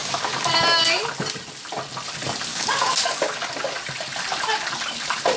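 Pork leg deep-frying in a pot of hot oil: a steady sizzling hiss with small crackles and pops.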